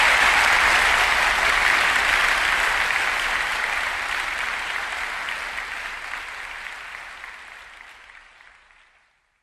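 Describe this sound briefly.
Concert audience applauding.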